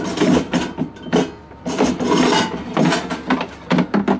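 Irregular clattering, knocking and scraping of hard plastic and metal, as a small metal baking pan is worked out of a plastic Easy-Bake Real Meal toy oven after it slid back inside.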